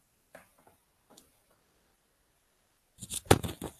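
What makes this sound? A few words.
knocking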